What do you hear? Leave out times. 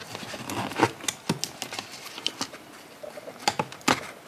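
Toy packaging being opened and handled by hand: a cardboard box and plastic inner packaging crinkling and rustling, with many small clicks and taps.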